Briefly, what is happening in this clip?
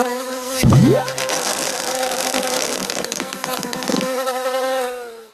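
A housefly buzzing around, its drone wavering up and down in pitch as it flies.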